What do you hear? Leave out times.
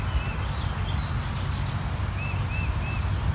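Songbirds calling over the steady rush of flowing creek water.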